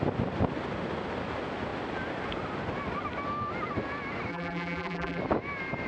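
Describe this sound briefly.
Steady roar of Niagara's Bridal Veil Falls crashing onto the rocks at close range.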